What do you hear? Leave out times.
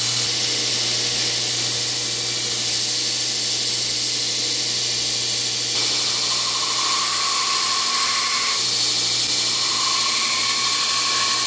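Belt grinder running steadily: a low motor hum under the even hiss of the abrasive belt, with a forged steel knife blade being pressed against it off and on to rough-grind it.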